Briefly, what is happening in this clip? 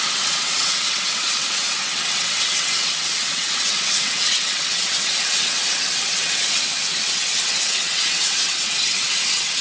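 Santa Fe 3751, a 4-8-4 steam locomotive, rings its bell with about six slow, spaced strokes.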